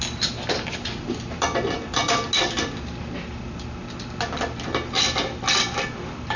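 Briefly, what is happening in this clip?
Socket ratchet clicking in short runs of quick clicks, several times, as the bolts holding a replacement hydraulic pump cylinder to a barber chair's steel base are tightened down.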